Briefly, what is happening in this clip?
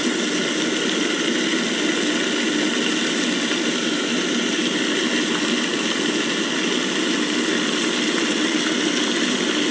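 A steady machine-like hum over a hiss, unchanging throughout.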